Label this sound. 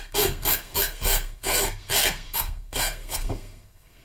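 file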